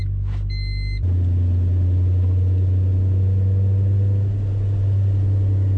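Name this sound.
car engine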